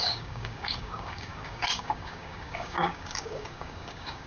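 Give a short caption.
Close-miked eating: wet chewing and lip smacks of rice mixed with paneer masala gravy, eaten by hand, heard as a steady string of short sharp clicks.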